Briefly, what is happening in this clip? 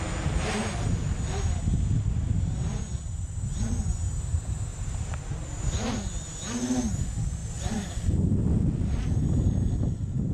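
Scarab MultiWii quadcopter's electric motors and propellers whirring in flight, a thin high whine with repeated swells as the throttle surges and eases.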